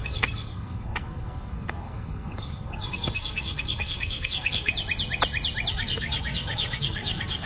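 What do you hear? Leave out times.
Forest wildlife: a steady high insect hum.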